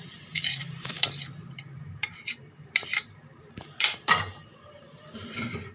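Dishes clinking and scraping: a white plate knocked and scraped against a glass bowl as chopped onion and herbs are tipped into it, a handful of sharp clinks a second or so apart.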